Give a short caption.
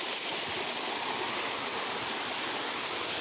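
Water of a small jungle waterfall and stream cascading over rocks: a steady, loud rush.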